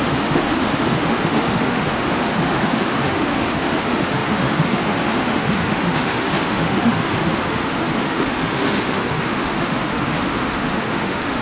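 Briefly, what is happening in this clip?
A steady, even hiss of background noise with no distinct events.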